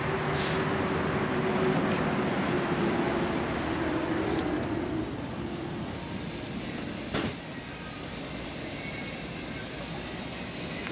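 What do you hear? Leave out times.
Steady outdoor rush of wind and traffic on the microphone, with a faint hum passing through.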